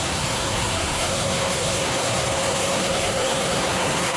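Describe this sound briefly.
Kärcher SE 6.100 spray extractor's suction motor running steadily with a constant whine as its upholstery nozzle is drawn over sofa fabric. A handful of brief, sharp noises break in now and then.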